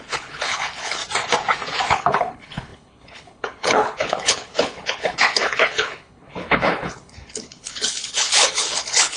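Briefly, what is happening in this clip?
Hockey card packs being torn open, the wrappers ripping and crinkling in irregular sharp crackles, with the cards inside shuffled in hand.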